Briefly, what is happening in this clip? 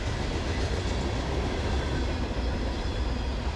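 Norfolk Southern manifest freight train's cars rolling past on the rails: a loud, steady rumble of wheels and cars.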